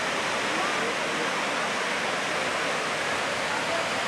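Reedy River Falls: water rushing steadily over a broad rocky waterfall, an even, unbroken noise.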